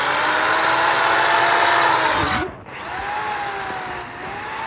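Corded electric hammer drill running free in the air: the motor whines up to speed and runs for about three seconds, then winds down. It is then run in short squeezes, several times, its whine rising and dipping with each one.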